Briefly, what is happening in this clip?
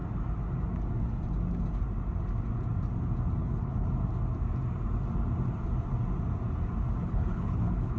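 Car driving along a paved country road, heard from inside the cabin: a steady low rumble of tyres on asphalt and the engine.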